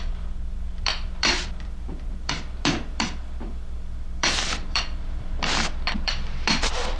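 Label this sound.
ink roller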